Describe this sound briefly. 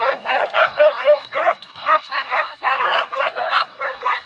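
Hunting dogs barking and yelping rapidly without a pause.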